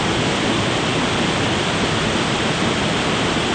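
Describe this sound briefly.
A short, wide waterfall pouring over rock ledges into a pool, a steady, unbroken rush of water.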